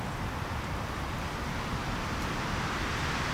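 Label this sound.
ambient noise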